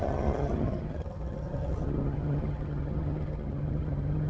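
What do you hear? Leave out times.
Mazda MX-5 Miata's 2.0 L SkyActiv four-cylinder breathing through a Skunk2 Alpha 4-1 header and Remark cat-back exhaust, heard from inside the cabin: a steady cruising drone.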